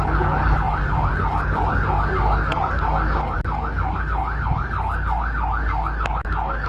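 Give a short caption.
Vehicle siren sounding a fast yelp.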